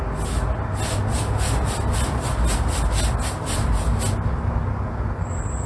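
Paintbrush strokes on the dresser's wooden side: a rhythmic scratchy brushing at about three strokes a second that stops about two-thirds of the way through, over a low rumble.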